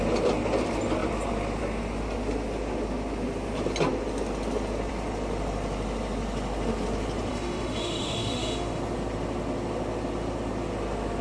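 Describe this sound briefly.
Komatsu PC71 mini excavator's diesel engine running steadily as it digs a trench. Several sharp knocks are spaced through it as the bucket works the soil.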